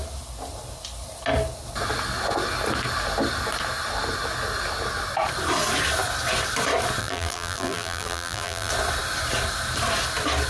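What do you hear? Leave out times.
A spoon stirring milk in a stainless steel saucepan, knocking and scraping against the pan.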